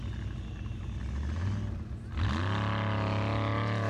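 Unlimited-class Formula Offroad buggy's engine under full load on a steep dirt hill climb: rough and lower at first, then a little over halfway it revs up sharply and holds loud and steady at high revs.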